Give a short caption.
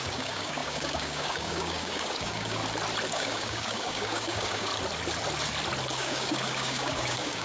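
Shallow stream running over rocks: a steady rush and trickle of water.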